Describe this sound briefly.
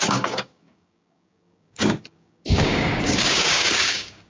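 Sharp clicks and clunks from a Dyson V8 cordless stick vacuum being handled.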